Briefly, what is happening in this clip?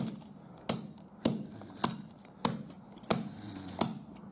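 A hatchet striking and smashing a small plastic pull-back toy car on a carpeted floor.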